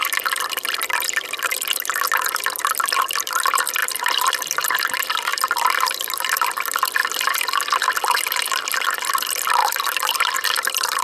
Soundscapes > Nature
Low Marble Stream
Recorded with Zoom H5 in a forest in switzerland
drops, stream, trickle, waterstream, river